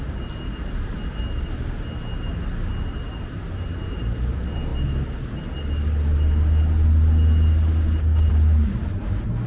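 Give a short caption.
City street traffic: a motor vehicle passes close.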